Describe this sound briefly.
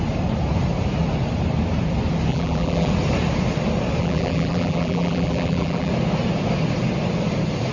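Train of passenger coaches rolling past close by, a steady rumble of steel wheels on rail, with another electric train on the neighbouring track.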